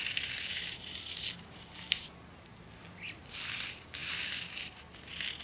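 A knit cotton work glove rubbing and scraping over a steel plate and the weld spatter beads stuck to it, in several scratchy passes, with one sharp tick about two seconds in.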